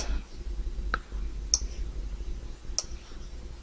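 Computer mouse buttons clicking a few separate times, roughly a second apart, over a faint steady low hum.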